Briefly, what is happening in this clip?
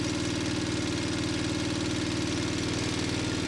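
Suzuki engine of an old Toro lawn mower running while its carburetor idle and air-fuel mixture screws are adjusted by hand.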